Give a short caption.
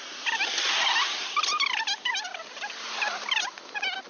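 Small birds chirping and twittering in many short, quick calls, over a faint hiss of road traffic.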